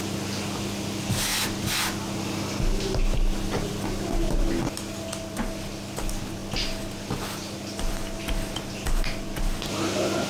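A ball of dough being pressed flat by hand on a floured wooden board, then rolled out with a wooden rolling pin: two short swishes early, then soft scrapes and scattered light knocks of the pin on the board. A low steady hum sits underneath.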